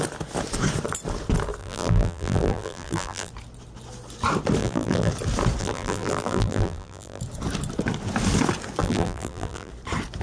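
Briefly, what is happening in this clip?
A pit bull scratching and pawing at a cardboard mailing box, tearing at it. There are irregular claw scrapes, knocks and rips on the cardboard.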